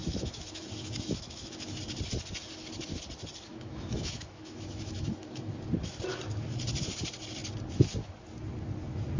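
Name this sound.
sandpaper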